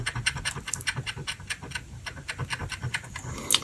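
A coin scratching the coating off a lottery scratch ticket in quick, faint, repeated strokes, several a second. The coin is pressed hard because it scratches poorly on this ticket.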